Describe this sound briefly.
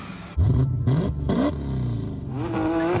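Engines of several performance cars in quick succession, with abrupt cuts between them.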